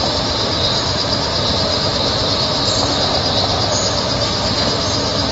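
Insect chorus: a steady high-pitched buzz, with short, higher chirps every second or so.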